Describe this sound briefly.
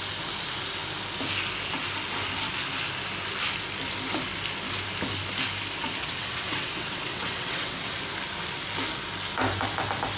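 Hilsa fish in mustard paste sizzling steadily in a nonstick frying pan, with an occasional click of a spatula against the pan.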